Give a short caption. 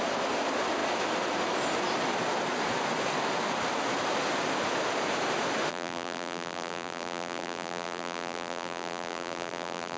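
Caraș River rushing through its gorge: a steady, even rush of flowing water.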